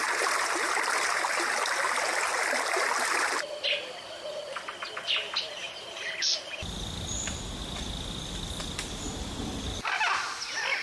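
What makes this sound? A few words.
nature ambience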